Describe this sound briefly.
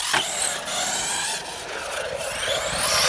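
Arrma Outcast 6S radio-controlled truck's brushless electric motor whining, rising in pitch each time it accelerates.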